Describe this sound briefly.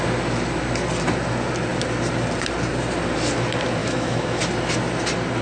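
Steady mechanical hum and hiss of a shop's background machinery, with a few light clicks and taps.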